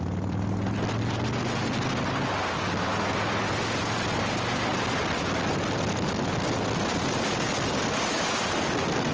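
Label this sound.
motorcycle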